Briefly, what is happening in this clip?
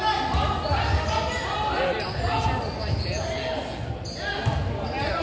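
Basketball dribbled on a hardwood gym floor, with indistinct calls from players and spectators around it.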